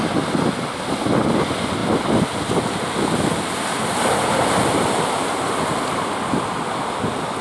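Ocean surf breaking and washing, with wind buffeting the microphone in irregular gusts; the wash swells about four seconds in.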